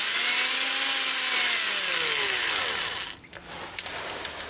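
Cordless drill running free, its motor speeding up quickly as the variable-speed trigger is squeezed and then winding down slowly over a couple of seconds as the trigger is eased off. A light click follows about four seconds in.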